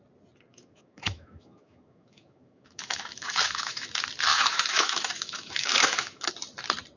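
Foil wrapper of a 2020 Bowman baseball card pack being torn open and crinkled by hand, about five seconds of loud crackling, after a single knock about a second in.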